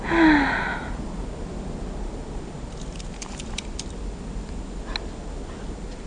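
A short falling voice-like sound about half a second in, then the metal tags on a dog's collar jingling in a quick run of clicks as the dog trots.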